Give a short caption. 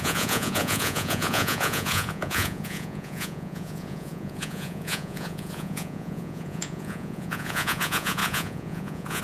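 Hand sanding of small wooden pieces with sandpaper wrapped on a small block.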